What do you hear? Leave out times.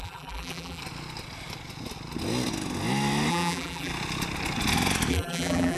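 Dirt bike engine revving up in a series of rising pulls, each dropping back as the throttle closes, with loudness swelling and easing as the bike rides around.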